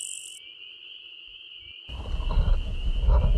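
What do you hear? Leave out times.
Night-time forest chorus: a steady, high-pitched trill of calling animals.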